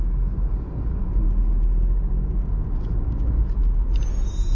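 Car driving along a city street, heard inside the cabin as a steady low rumble of engine and tyres on the road.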